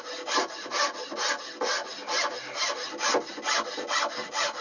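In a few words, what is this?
file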